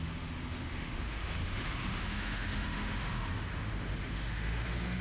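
Street traffic: a low steady rumble, with a passing car's tyre and engine noise swelling about one and a half seconds in and fading near the end.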